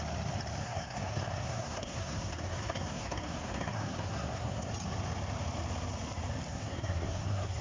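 Diesel farm machinery running steadily, a constant low engine rumble with hiss above it.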